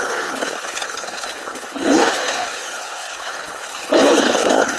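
Enduro motorcycle engine running low on the throttle, with two short revs, about two seconds in and again near the end, and small knocks from the bike on the rough trail.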